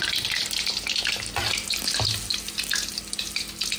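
Fish pakora deep-frying in hot oil in a wok: a steady sizzle with many quick crackling pops from the batter, and one dull knock a little past halfway.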